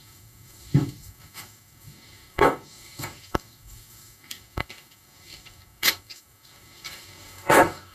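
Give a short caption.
Scattered clicks, knocks and rustles of small objects handled and set down on a table, around a primus stove and its steel case.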